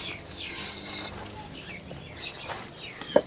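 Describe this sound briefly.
Small birds chirping in short, falling calls.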